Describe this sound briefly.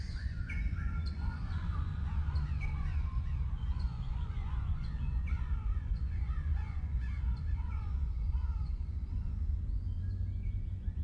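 A dense chorus of many birds calling.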